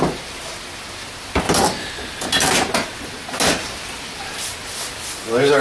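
Clamps and wood strips being handled on a wooden jig: a few knocks and short sliding clatters, the sharpest knock about three and a half seconds in.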